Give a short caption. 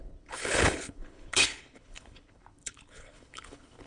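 Eating sounds: a metal fork scraping and clinking irregularly on a stainless steel plate as Maggi noodles are gathered, with chewing of mouthfuls of noodles.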